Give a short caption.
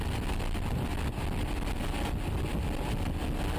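Cabin sound of a Roush 427R Mustang's supercharged 4.6-litre V8 under load on track, mixed with heavy road and wind noise at a very loud, near-saturated level.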